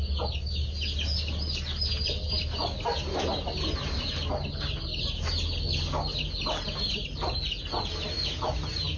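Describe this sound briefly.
Chickens clucking over a dense, continuous chatter of rapid high chirps.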